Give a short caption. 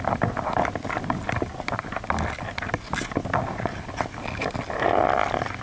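Signal crayfish moving about inside a plastic mesh trap, heard underwater.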